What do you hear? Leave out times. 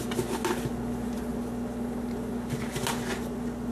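Soft, scattered knocks and clicks as flour-coated chunks of beef stew meat are dropped by hand into a slow cooker crock, a few at a time, over a steady low electrical hum.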